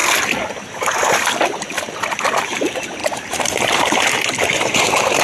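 A netful of common carp flapping and slapping against each other, with wet splashing and water sloshing; a dense patter of small slaps that gets busier and louder about three and a half seconds in.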